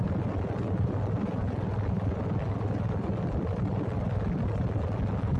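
Steady, loud rumble of a moving road vehicle: engine drone with road and wind noise, unchanging throughout.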